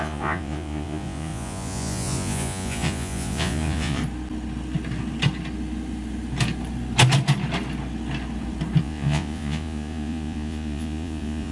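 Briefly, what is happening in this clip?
Komatsu PC78US mini excavator's diesel engine running steadily under digging load.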